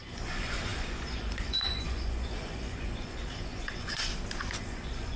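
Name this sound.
ceiling fan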